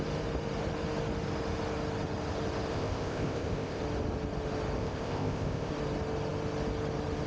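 Steady rush of wind over the microphone with a steady engine drone from a Yamaha Tracer 9 GT's three-cylinder engine cruising at about 70 mph.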